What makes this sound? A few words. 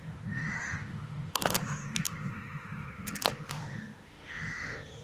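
crow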